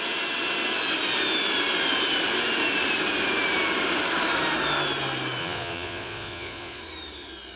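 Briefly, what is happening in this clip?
Sujata Dynamix 900-watt mixer grinder's motor running at speed with a high, steady whine.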